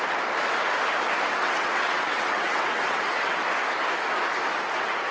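Audience of delegates applauding steadily, a dense even clapping that begins to ease near the end.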